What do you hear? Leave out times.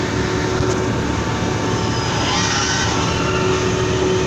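Forklift running steadily from inside its cab, with a constant mechanical whine over the engine noise.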